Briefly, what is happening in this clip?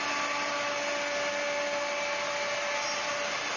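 Multi-spindle CNC router running a cutting job, its spindles whining while they cut grooves in a panel, over a steady rush of noise. The whine holds at a few steady pitches that fade in and out as the cut goes on.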